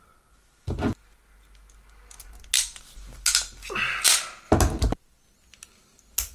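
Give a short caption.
Irregular sharp clicks, snips and small metal clinks of hand tools at work on Anderson Powerpole connectors: flush cutters snipping wire and crimping contacts, with small metal parts handled on a wooden desk. About a dozen separate clicks with quiet gaps between them.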